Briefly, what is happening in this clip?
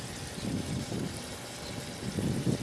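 A steady mechanical hum, like a motor running.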